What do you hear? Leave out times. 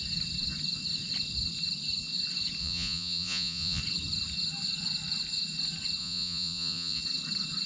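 Steady insect chorus, crickets among them: several high, unbroken trills at different pitches, one of them finely pulsing.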